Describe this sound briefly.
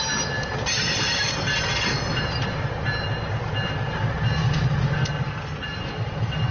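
EMD SW9 switcher locomotive's diesel engine running as it moves off.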